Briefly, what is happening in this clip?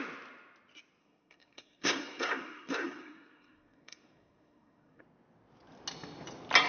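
Steel chain and hand tools clinking and jangling against metal, in several separate bursts of sharp metallic clicks, with a dense rattle of chain links late on.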